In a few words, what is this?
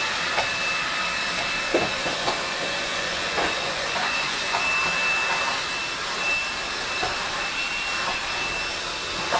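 vacuum cleaner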